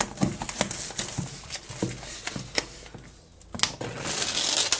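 Plastic shrink-wrap being peeled off a cardboard box, crinkling and crackling in irregular sharp snaps, with a brief lull about three and a half seconds in.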